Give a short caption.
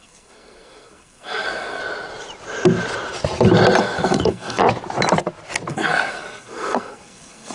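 Hammer blows on a wooden roof board as a broken 2x6 is knocked and pried loose from the cabin eave.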